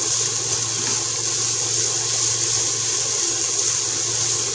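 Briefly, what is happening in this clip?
Chopped beans, onion and green chilli sautéing in a kadai over a gas flame: a steady sizzling hiss, with a steady low hum underneath.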